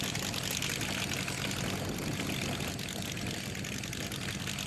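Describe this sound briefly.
Focke-Wulf Fw 190 A's 14-cylinder radial engine running steadily on the ground, its propeller turning, with no change in pace.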